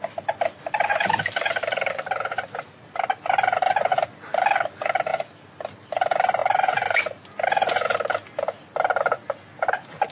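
Weasel calling in a run of rapid, pulsing chattering trills, bursts of up to about two seconds broken by short pauses.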